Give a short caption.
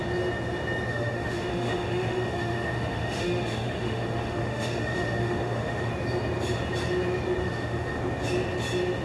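Steady machinery noise in a steel-coil processing plant: a constant high-pitched whine over a lower hum, with scattered light clicks and knocks.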